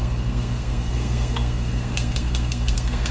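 A quick run of small plastic clicks about two to three seconds in, typical of the buttons on a vape box mod being pressed, over a steady low background hum.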